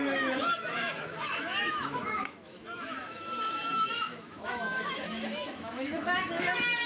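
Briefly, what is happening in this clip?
High-pitched girls' voices shouting and calling out across a camogie pitch.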